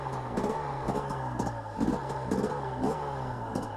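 KTM 250 dirt bike engine running under throttle as the bike rides off, its note slowly falling in pitch, with regular surges about twice a second.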